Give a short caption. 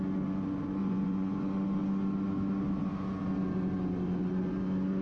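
Polaris Pro RMK 800 snowmobile's two-stroke twin engine running steadily under way.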